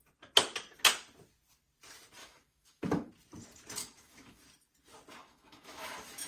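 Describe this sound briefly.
Irregular knocks, clicks and scraping of hardware being handled during a TV wall-mount installation.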